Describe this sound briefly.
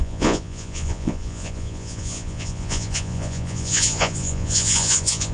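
Damp laundry being taken out of a top-load washing machine and handled.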